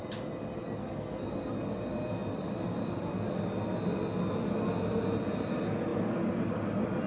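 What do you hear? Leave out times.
Madrid metro train heard from inside the carriage.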